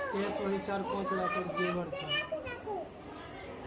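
Voices: high-pitched children's chatter mixed with a man talking.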